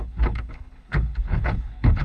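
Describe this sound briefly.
Underwater sound inside a submerged wire-mesh fish trap.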